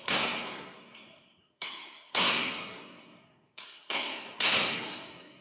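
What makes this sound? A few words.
knocking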